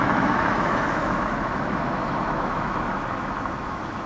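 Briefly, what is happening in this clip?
A car driving past and away, its tyre and engine noise fading steadily, heard from inside a parked car.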